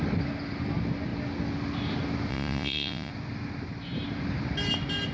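Sany crawler excavator's diesel engine running with a steady hum. A vehicle horn toots once about two and a half seconds in, then twice in quick succession about four and a half seconds in.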